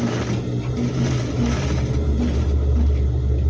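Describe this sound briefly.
Sewing machine running steadily, stitching a seam through strip-fabric rug material, with brief rustles of the fabric being handled.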